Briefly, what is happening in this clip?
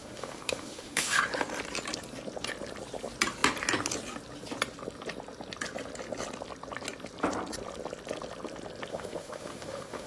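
A metal spoon stirring mutton korma in a metal pot.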